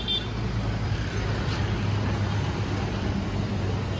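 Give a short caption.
A bus engine running as the bus drives past on a rough dirt road.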